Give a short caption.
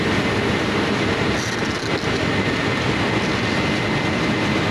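Factory machinery running steadily: a loud, even mechanical noise with a steady high whine over it.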